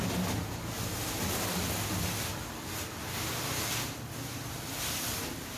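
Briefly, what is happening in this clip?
Clear plastic stretch wrap crinkling and rustling as it is peeled off an upholstered bed frame.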